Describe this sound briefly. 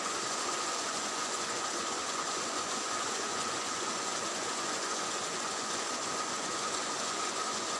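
Shallow stream rushing and splashing over rocks, a steady loud wash of water noise, with a thin steady high tone above it.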